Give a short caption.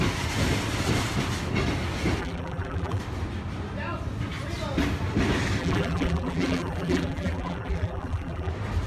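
Freight train of covered hoppers and tank cars rolling past close by: a steady low rumble with wheels clacking over the rail joints, and two louder spells of high hissing from the wheels.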